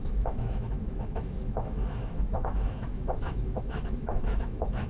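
Chalk lettering on a chalkboard: irregular short taps and scrapes, about two or three a second, as block capitals are written.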